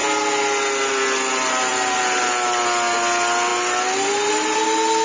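JIB 22139 thickness planer's 1.8 kW motor and cutterhead running with a loud whine while it takes a deep cut of about 1.6 mm off an ash board. The pitch sags in the middle under the load of the cut and rises again near the end as the board clears the knives.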